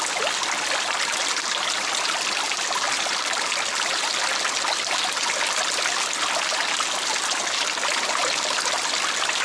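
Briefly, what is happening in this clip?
Small shallow stream flowing steadily, an even rushing babble with light trickles and small splashes.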